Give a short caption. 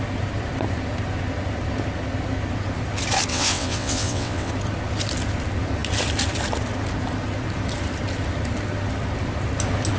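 Napa cabbage leaves being laid into a clay pot of boiling spicy broth.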